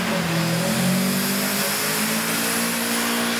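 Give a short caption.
Car doing a stationary burnout in an underground concrete car park: the engine is held at high revs, dipping and rising again, while the spinning tyres smoke.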